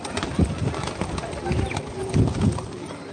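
Pigeons moving about close by, with scattered sharp clicks and a few low thuds.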